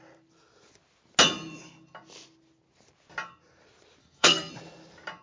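Sledgehammer striking a steel pin driver to drive a seized, torch-heated track pin out of an excavator track: two heavy metal-on-metal blows about three seconds apart, each ringing out, with fainter clinks between.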